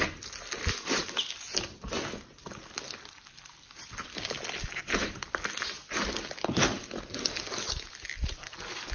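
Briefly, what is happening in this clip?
Hands squeezing, pressing and stretching a large mass of glossy slime full of foam beads: a dense run of small sticky clicks and crackles from the beads and slime, coming in bouts with short pauses between them.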